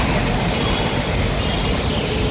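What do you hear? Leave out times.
Steady noise of a flooded street: running floodwater with vehicles passing through it.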